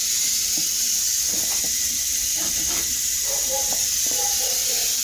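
Beef burger patties sizzling on an electric contact grill: a steady high hiss of frying fat.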